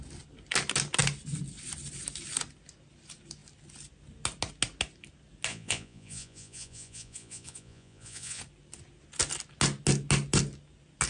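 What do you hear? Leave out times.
Kinder Joy chocolate eggs being unwrapped by hand.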